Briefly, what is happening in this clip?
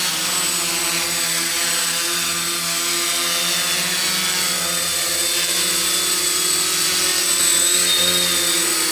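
Homemade BoxCopter multirotor's electric motors and propellers buzzing steadily while it skims across the water.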